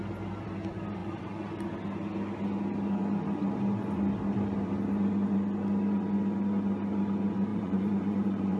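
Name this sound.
washing machine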